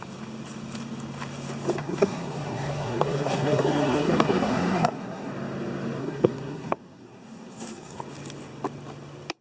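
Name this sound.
vehicle engine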